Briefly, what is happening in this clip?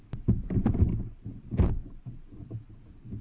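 Thumps and knocks on a plastic pedal kayak's hull as a person climbs aboard from a dock and settles into the seat.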